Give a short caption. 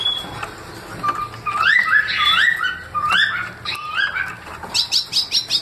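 Bengalese finches (society finches) chirping and singing in a cage: runs of short, quick, rising notes repeated in series.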